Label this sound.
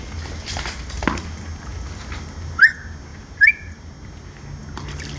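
dog splash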